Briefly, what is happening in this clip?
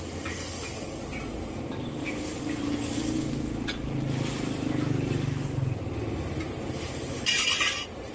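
Liquid sizzling and bubbling in a steel wok over a gas burner.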